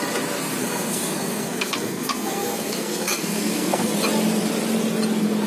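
A porridge ladle and bowls clink a few times over a steady hiss. A steady low hum comes in about halfway through.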